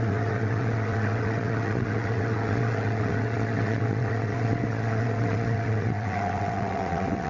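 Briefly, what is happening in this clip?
Boat engine running under way, a steady low hum with a rushing noise of water and wind over it. The engine's tone shifts a few times.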